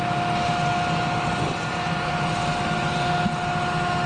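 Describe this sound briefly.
Claas Jaguar 970 forage harvester chopping sorghum, its MAN V8 engine working under load. A steady whine sits over a low rumble.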